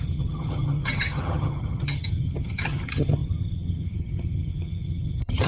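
A few light clinks and knocks, scattered and irregular, over a low steady background rumble.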